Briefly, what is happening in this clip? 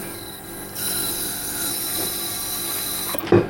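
Ultrasonic dental scaler running at the cat's teeth.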